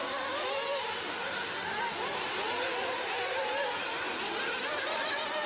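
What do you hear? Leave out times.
Several nitro-powered 1/8-scale RC buggy engines racing at once, their high-pitched whines overlapping and constantly rising and falling in pitch as the cars accelerate and brake around the track.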